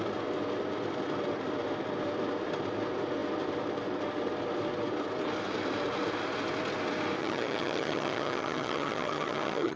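Espresso machine pump running with a loud steady buzz while pulling a shot into the cup, then stopping suddenly about nine and a half seconds in.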